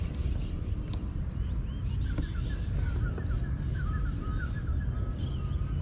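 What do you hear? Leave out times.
Steady low wind rumble on the microphone, with birds calling in the background.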